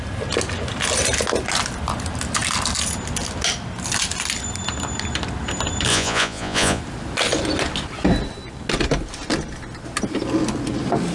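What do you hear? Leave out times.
Keys jangling amid a run of irregular clicks, rattles and knocks from someone handling things while getting into a car.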